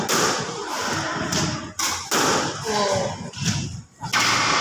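Squash ball hit back and forth in a rally: a series of sharp racket strikes and wall hits, each echoing off the court's walls.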